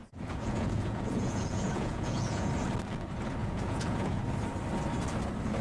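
Cabin noise of a coach on the move: steady engine and road rumble with occasional light rattles. A brief gap in the sound comes just after the start.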